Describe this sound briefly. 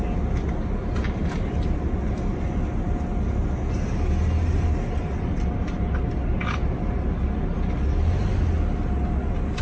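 Outdoor harbour ambience: a steady low rumble.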